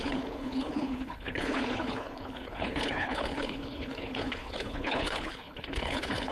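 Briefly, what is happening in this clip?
Mountain bike rolling fast down a dirt singletrack: tyres crunching over the dirt, with frequent knocks and rattles from the bike as it hits bumps and rocks, and a steady buzz from the coasting rear hub. Low wind rumble on the handlebar-mounted camera's microphone.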